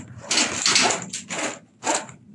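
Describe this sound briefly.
Irregular rustling and scraping in quick short bursts.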